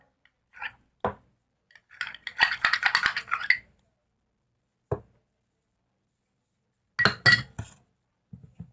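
A metal utensil clinking and scraping against a bowl as foamy shaving-gel slime is scooped out: scattered knocks, a busier stretch of rapid clatter about two to four seconds in, and a few sharp clinks near the end.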